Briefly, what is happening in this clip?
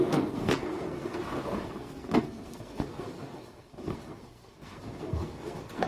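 Inflated latex balloons rubbing and squeaking against each other as hands press and shift them in a packed balloon column, with a few short sharp strokes.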